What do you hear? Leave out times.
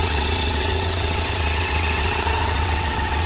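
1994 BMW K1100's four-cylinder engine being started after its oil change.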